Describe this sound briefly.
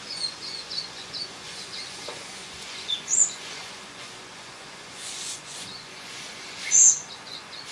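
Silvereyes chirping: a scatter of thin, high, short notes.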